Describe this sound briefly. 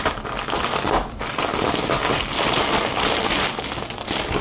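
Clear plastic wrapping crinkling and crackling as hands handle and unwrap a bundle of bagged diamond-painting drills rolled around a canvas.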